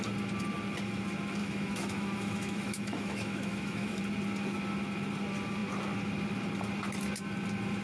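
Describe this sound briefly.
Steady cabin hum inside a parked airliner waiting to depart, with a strong low drone and a few faint clicks.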